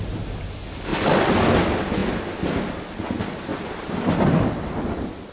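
Thunderstorm: steady heavy rain with thunder, a low boom at the start and rolling rumbles swelling about a second in and again about four seconds in, fading out at the end.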